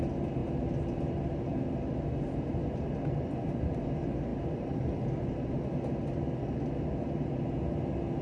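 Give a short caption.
Airbus A321 cabin noise while taxiing: a steady hum from the engines at idle, with a couple of held tones.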